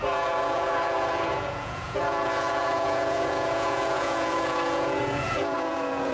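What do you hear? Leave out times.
Union Pacific freight locomotive's air horn sounding a series of loud multi-note chord blasts.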